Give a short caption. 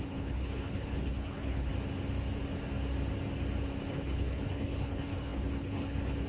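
Volvo B7TL double-decker bus's six-cylinder diesel engine heard from the upper deck while driving: a steady engine drone with a faint high whine.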